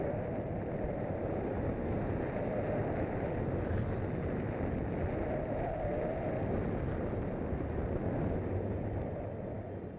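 Loud, steady wind buffeting the microphone of an action camera carried through the air on a paraglider in flight: a dense, low rushing rumble.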